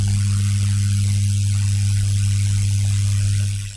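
Steady electrical hum with a low buzz and an even hiss, fading out near the end.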